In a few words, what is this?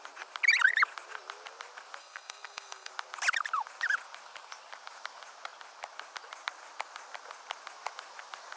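footsteps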